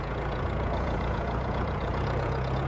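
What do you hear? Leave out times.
Farm tractor engine running steadily as it tows a trailer.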